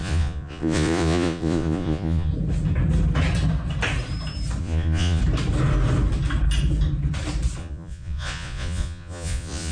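Steel shop crane (engine hoist) loaded with a Bridgeport mill's ram and turret being pushed and handled: a continuous low rumble with scattered metal knocks and clanks, loudest just over half a second in and again about six and a half seconds in.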